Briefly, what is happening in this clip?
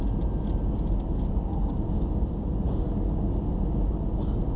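Steady jet engine and airflow noise inside an Airbus A319 cabin on approach to landing, with a faint high steady tone coming and going above it.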